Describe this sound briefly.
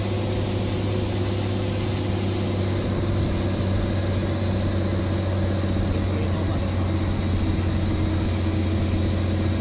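Heavy truck engine running steadily with a strong low hum, heard from aboard the truck as it drives through floodwater.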